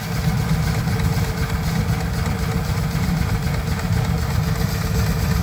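Old marine steam engine running steadily: a low, even sound with a faint steady tone above it.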